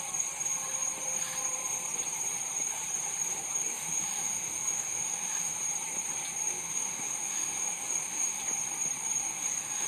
Wauchula, FL, USA - Ibis Evening
Place- Wauchula Florida, Ibis House
Audio recording of soundscape. Soundscape dominated by amphibian voices.
Distant Animal Howl
Situation- Attempt to observe night launch of Space Shuttle ~ 90 miles distance inland SE from launch site on Atlantic coast of Florida.
No moonlight, very dark evening. Clear sky.